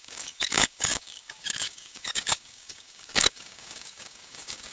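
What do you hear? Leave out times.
Graphite pencil scratching across paper in quick, short, irregular strokes as fur is hatched in.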